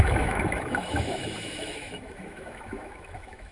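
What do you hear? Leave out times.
Scuba diver breathing through a regulator underwater.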